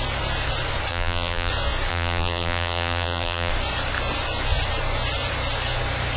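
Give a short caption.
Steady hiss with a low electrical hum underneath: the recording's own noise floor, with no speech.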